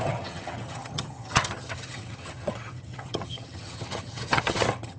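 A sheet of paper handled and rustled close to the microphone, with scattered sharp clicks and taps and a quick cluster of them near the end, over a low steady hum.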